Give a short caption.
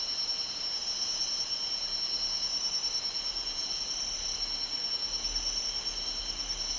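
Steady chorus of tropical forest insects: several high-pitched buzzing tones held at once.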